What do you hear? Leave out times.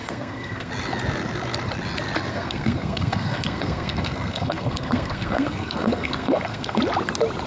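German shorthaired pointer swimming and wading through water with a shot duck in its mouth.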